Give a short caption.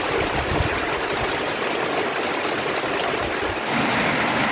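Heavy rain falling steadily, a dense even hiss.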